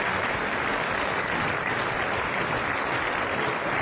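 Audience applauding steadily in welcome as a performer comes on stage.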